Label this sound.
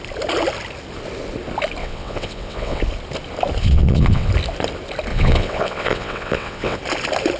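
water splash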